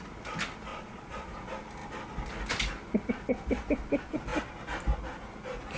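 Golden retriever panting, with a quick run of short breaths, about six a second, starting about halfway through.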